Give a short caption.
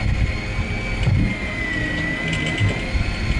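A steady mechanical whine, wavering slightly in pitch, over a low rumble.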